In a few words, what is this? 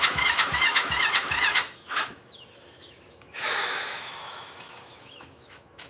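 ATV engine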